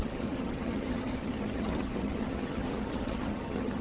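Heavy vehicle's engine running steadily while driving, heard from inside the driver's cab as a loud, even drone.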